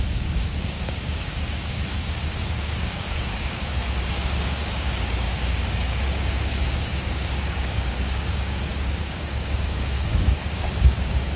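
Outdoor ambience: a steady high-pitched hiss over a low rumble, with a few soft knocks at the start and near the end.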